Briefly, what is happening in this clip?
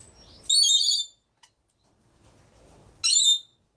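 Rainbow lorikeets (Swainson's or Blue Mountain lorikeets) giving short, shrill, high-pitched screeches, about ten of them at irregular intervals, some in quick pairs, with quieter low noise between the calls.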